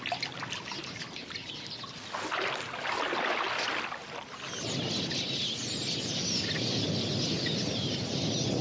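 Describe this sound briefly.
Water splashing as a crocodile lunges at a flock of queleas drinking at the water's edge.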